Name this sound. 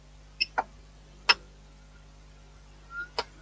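hand tools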